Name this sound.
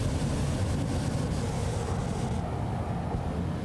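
balloon burner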